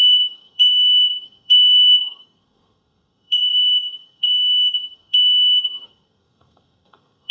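Ceiling-mounted smoke alarm sounding in test mode, its test button held in with a pole. Loud high-pitched beeps in the three-beep evacuation pattern: two full groups of three with a pause between, and a third group starting near the end.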